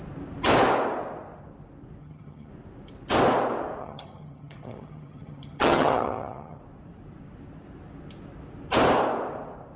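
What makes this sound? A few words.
pistol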